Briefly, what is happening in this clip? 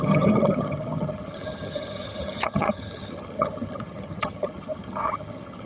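A scuba diver breathing underwater through a regulator, four breaths in all: each one a hiss as the diver inhales.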